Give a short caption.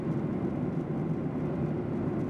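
Steady cabin noise of a Boeing 737-800 in flight, a deep rumble of its CFM56 engines and airflow.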